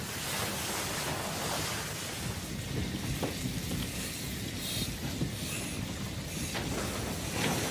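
A large building fire burning with a steady rush and dense crackling.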